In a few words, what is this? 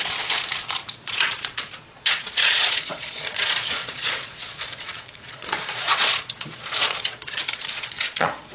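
plastic packaging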